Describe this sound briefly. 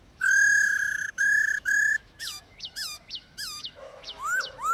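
Black-throated laughingthrush singing: loud phrases of quick, repeated whistled notes that sweep up and drop, broken by pauses.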